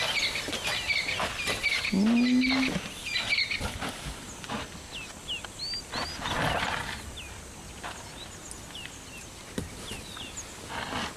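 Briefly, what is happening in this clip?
African bull elephant at very close range.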